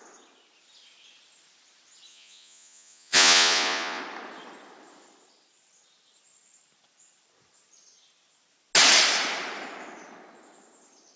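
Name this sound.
rifle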